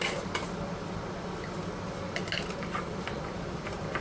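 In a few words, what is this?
glass jars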